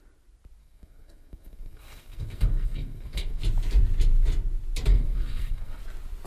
stolzembourg, old copper mine, exit - stolzembourg, old copper mine, exit door
The sound of closing the metal exit door of the mine.
Stolzemburg, alte Kupfermine, Ausgang
Das Geräusch der sich schließenden metallenen Ausgangstür der Mine.
Stolzembourg, ancienne mine de cuivre, sortie
Le bruit de la porte métallique de sortie de la mine qui se referme.
Project - Klangraum Our - topographic field recordings, sound objects and social ambiences